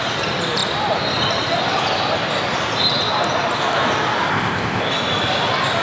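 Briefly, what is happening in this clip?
Basketballs bouncing on a hardwood court in a large hall, over a steady din of many voices, with short high squeaks scattered through.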